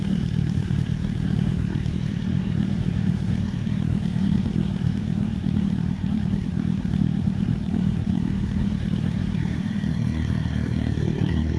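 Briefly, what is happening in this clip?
2008 Suzuki GSX-R1000's inline-four engine idling steadily through a custom aftermarket exhaust, with no revving.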